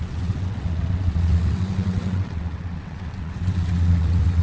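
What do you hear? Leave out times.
A car being driven: a low engine and road rumble that swells and eases several times.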